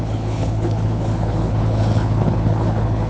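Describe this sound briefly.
A steady low droning hum that holds one pitch and level throughout.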